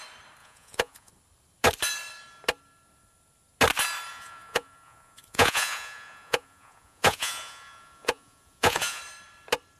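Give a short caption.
Integrally suppressed Henry AR-7 .22 semi-auto rifle firing a string of CCI Mini-Mag rounds at a steel gong.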